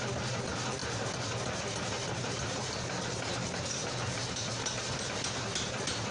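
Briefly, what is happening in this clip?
Forging power hammer running with a steady mechanical hum, with sharp metallic clanks of hot metal and tongs on the die.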